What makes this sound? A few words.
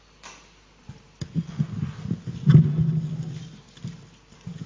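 handling noise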